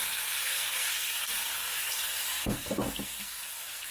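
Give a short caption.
Kitchen work sounds: scattered clinks and knocks of utensils and cookware.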